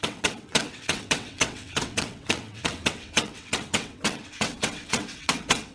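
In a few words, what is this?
percussion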